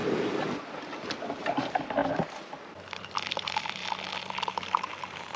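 Hot water poured from a cooking pot into a pour-over coffee filter sitting on a mug, splashing and trickling from about two and a half seconds in. Before that there is a steady rushing noise.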